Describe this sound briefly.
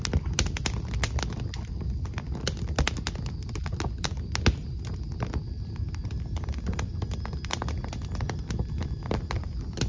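Crackling wood fire: a fireplace ambience track of logs burning, with many irregular pops and snaps over a low rumble.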